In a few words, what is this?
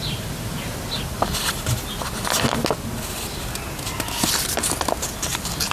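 paper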